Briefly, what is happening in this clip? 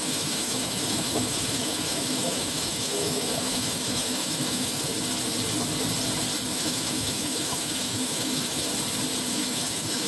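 A steady, loud hiss, strongest in the highest pitches, unchanging throughout.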